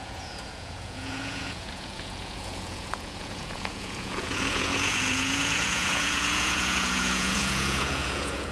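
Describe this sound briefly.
Fire engine approaching with its engine running, growing steadily louder.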